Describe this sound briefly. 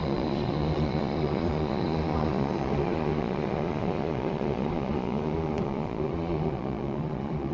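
Bombardier C951 metro train running through a tunnel, heard from inside the carriage: a steady rumble of wheels on rail, with a faint steady whine on top.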